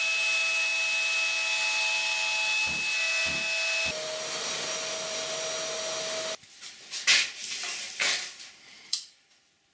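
Plunge router running at speed, routing out a small wooden control-cavity cover against a template, with a steady high whine over a rushing noise. The router stops abruptly about six and a half seconds in, followed by a couple of sharp knocks.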